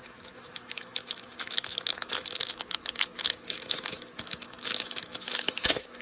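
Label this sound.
card wrapper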